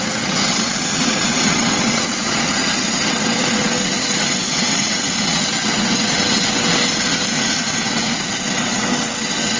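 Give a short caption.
Dauphin-type medical helicopter with a shrouded (Fenestron) tail rotor running on the ground, main rotor turning.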